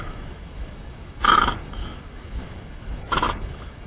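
Plastic squeeze bottle of French's yellow mustard sputtering as it is squeezed out, two short sputters about two seconds apart.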